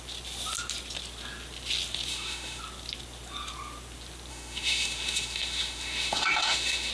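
Gloved hands handling a trading card and plastic card holders: faint scattered rustles and light plastic clicks, with a louder rustle and scrape about six seconds in, over a steady low hum.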